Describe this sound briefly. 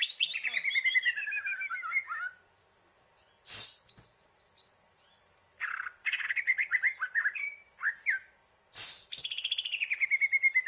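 Cucak ijo (green leafbird) singing: three long falling trills, with shorter chirps and sharp clicking notes between them and pauses between phrases.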